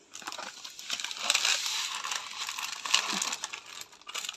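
Crinkling and rustling of a rolled diamond painting canvas as it is unrolled and pressed flat by hand, starting about a third of a second in.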